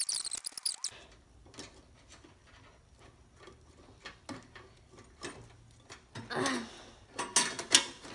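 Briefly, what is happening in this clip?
Hands working over a microwave oven's metal chassis and internal parts.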